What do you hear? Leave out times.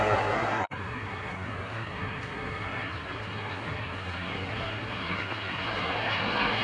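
Jet engines of Boeing 767 airliners landing.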